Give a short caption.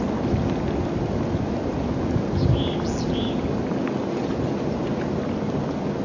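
Steady low outdoor background rumble.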